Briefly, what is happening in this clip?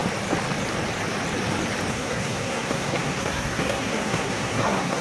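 Water running and splashing steadily over the tiers of a small stone garden fountain, spilling from basin to basin.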